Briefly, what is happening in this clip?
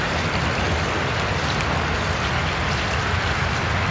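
Steady rush of a small creek's flowing water.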